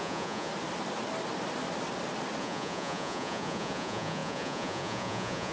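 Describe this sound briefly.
Steady hiss of rain falling.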